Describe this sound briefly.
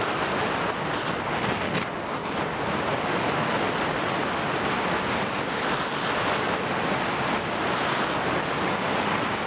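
Steady rush of wind over the onboard camera's microphone of an FPV model aircraft in flight, a loud, even roar with no clear motor tone standing out.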